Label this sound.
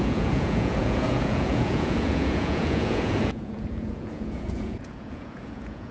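street traffic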